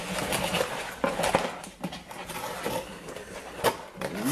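Cardboard and paper rustling and scraping as items are handled and pulled out of a cardboard box, with irregular sharp crinkles and taps. A short rising voice sound comes near the end.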